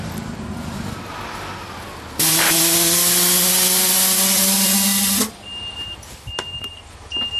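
Inside a 2004 Neoplan AN459 articulated bus with a Caterpillar C9 ACERT engine, the bus running with a low rumble. About two and a half seconds in, a loud hiss with a low steady tone lasts about three seconds and cuts off sharply. After it comes a string of short high beeps, a little under one a second.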